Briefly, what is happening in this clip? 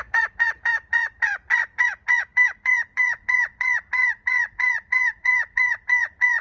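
Red junglefowl hen calls played as a hunting lure.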